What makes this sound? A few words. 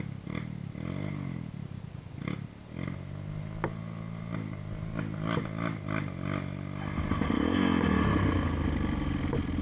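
motorcycle engine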